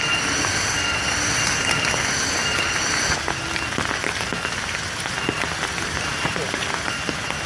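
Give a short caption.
Rain falling on foliage and plastic rain ponchos along a wet forest path: a steady patter.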